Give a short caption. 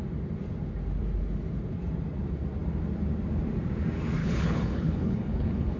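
Road noise inside a moving car's cabin: a steady low rumble of engine and tyres, with a few short swells of noise.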